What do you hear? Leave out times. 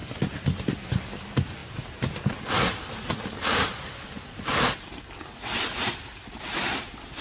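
Metal blades chopping into hard, dry soil in quick, irregular sharp strikes.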